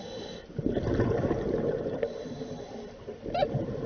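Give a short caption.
A scuba diver breathing through a regulator, heard underwater.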